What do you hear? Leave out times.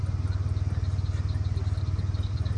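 Side-by-side UTV engine idling, a steady low hum with no revving.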